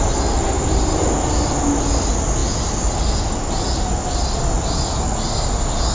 Sendagaya, Shibuya-ku, Tōkyō-to, Япония - Shinjuku Gyoen National Garden
Walk along the French fleet
Shibuya-ku, Tōkyō-to, Japan, 28 July 2016